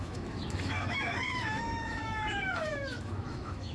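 A rooster crowing once, starting about a second in: a short rising opening that breaks into a long note falling in pitch, about two seconds in all.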